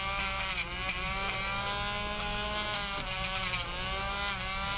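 Rotary pet nail grinder with a sanding drum whining steadily as it grinds a dog's toenail, its pitch dipping briefly a few times as the drum is pressed against the nail.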